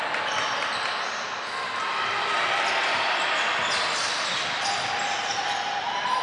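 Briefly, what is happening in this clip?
Live indoor basketball game: a ball dribbling on a hardwood gym floor, sneakers squeaking and players calling out, all echoing in the hall.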